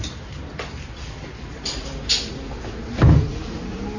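Light clicks of barber tools being handled and set down, then a single louder thump a little after three seconds in.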